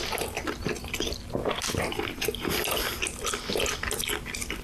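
Close-up mouth sounds of a person chewing and licking sauce off his fingers: soft, irregular wet smacks and clicks.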